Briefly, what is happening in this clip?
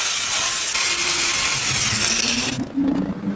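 Angle grinder's abrasive disc grinding steel, a steady hissing rasp.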